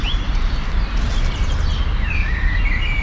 Alt-Treptow, Berlin, Germany - walk, umbrella
park and working halls sonicscape, birds, bicycles, people small talks, sandy path